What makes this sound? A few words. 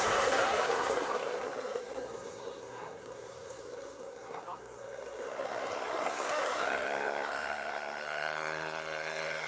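paramotor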